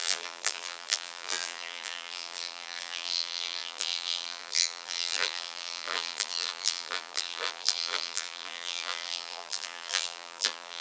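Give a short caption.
Close-up eating sounds of a person chewing kimchi stew, rice and side dishes: frequent wet lip-smacks and mouth clicks.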